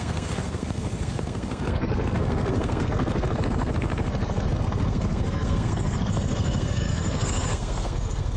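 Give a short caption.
A light single-rotor helicopter passing low overhead.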